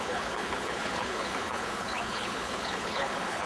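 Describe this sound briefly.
Great spotted woodpecker pecking at a tree.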